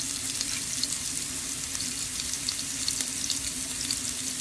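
Food frying in hot oil in a pan: a steady sizzle with many small crackles, over a steady low hum.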